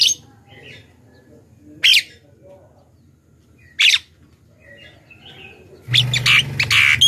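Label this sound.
myna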